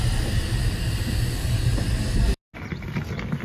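Express passenger train rolling slowly into the platform, heard from an open coach doorway as a steady rumble and hiss of wheels on rail. It cuts off abruptly about two and a half seconds in, and fainter outdoor ambience follows.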